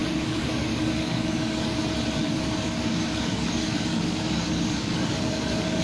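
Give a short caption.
EPE foam sheet extrusion line running: a steady machine hum and rush with a few held tones, unchanging throughout.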